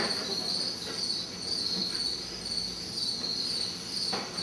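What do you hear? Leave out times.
Crickets chirping in a steady, pulsing chorus, with a few faint knocks now and then.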